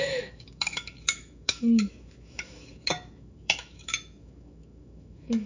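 Spoon clinking and scraping against a glass measuring cup as thick yogurt is scooped out of it into a glass mixing bowl: a string of separate, irregularly spaced clinks.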